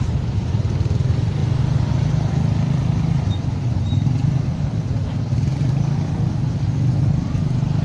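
Steady drone of a moving road vehicle: an engine hum sitting low under an even wash of road noise, with no sudden changes.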